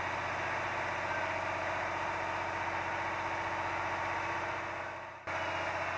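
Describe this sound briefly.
KiHa 183 series diesel railcars idling at a standstill, a steady engine drone with several held tones.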